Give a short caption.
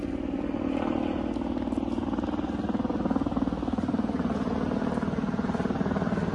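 Aircraft engine droning overhead, growing steadily louder as it approaches.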